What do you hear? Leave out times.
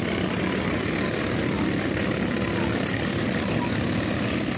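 Many small Robin-engined racing sampans (motor canoes) running flat out together, their engines blending into one steady drone.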